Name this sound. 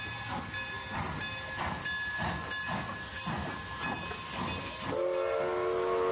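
steam locomotive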